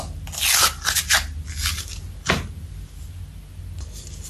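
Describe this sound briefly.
Crunchy slime being pressed and peeled out of plastic moulds by hand, giving crackling, tearing bursts in several short clusters over a low steady hum.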